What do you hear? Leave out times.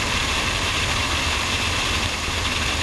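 Skydiving freefall wind rushing over a helmet-mounted camera's microphone: a loud, steady, deep wind noise that does not let up.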